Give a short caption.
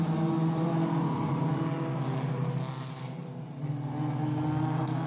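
Several small touring race cars passing at speed on a wet track, their engines revving and changing pitch as they go by, with tyre hiss and short lulls between passes.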